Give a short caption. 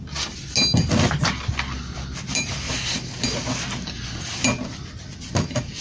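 Planer knives, clamped in a wooden holder, rubbed back and forth on 240-grit abrasive paper on a flat steel table to sharpen them: a steady gritty scraping with a few brief pauses.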